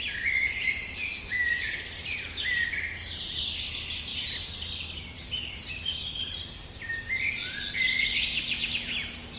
Soundscapes > Nature
AMB FOREST, DISTANT TRAFFIC, EARLY MORNING [stereo]
Early morning recording on the 2nd of June, in the forest near Ivancea.
birds, birdsong, field-recording, forest, moldova, nature, summer